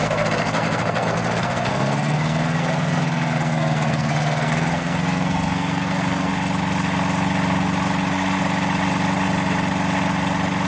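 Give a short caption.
Paramotor trike's engine and pusher propeller running and being throttled up for takeoff.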